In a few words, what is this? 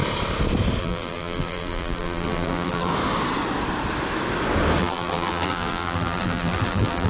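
vehicle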